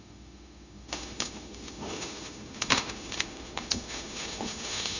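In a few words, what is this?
plastic wrap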